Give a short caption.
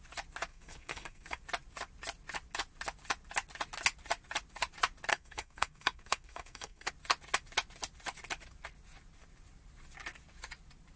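A tarot deck being shuffled by hand.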